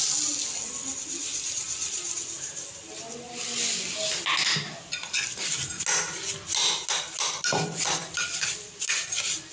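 Granulated sugar poured onto grated apple in a glass bowl, a soft hiss for the first few seconds. Then a metal spoon stirs the mixture, scraping and clinking against the glass in quick, irregular strokes.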